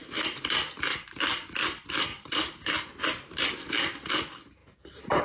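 Hand-held pepper mill grinding black peppercorns: a dry crunching rasp about three times a second that stops about four and a half seconds in. A single sharp knock follows near the end.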